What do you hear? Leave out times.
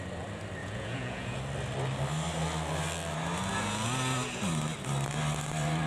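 Classic enduro motorcycle engine revving under load as the bike rides across a grassy slope.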